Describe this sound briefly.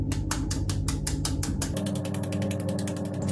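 Shell of a boiled egg being cracked and peeled: a run of quick, even clicks.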